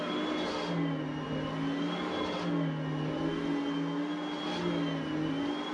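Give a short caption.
Vacuum cleaner running while pushed back and forth over carpet.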